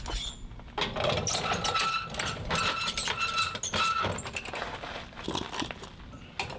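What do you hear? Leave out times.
Steel scissor stabilizer jack under a travel trailer being cranked down.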